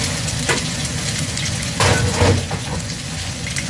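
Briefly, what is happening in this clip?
Pasta and vegetables sizzling steadily in a frying pan on the burner.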